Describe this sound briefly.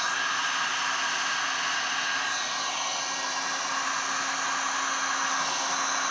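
Electric heat gun running, a steady rush of hot air with a whine, blown over poured resin to spread and move it.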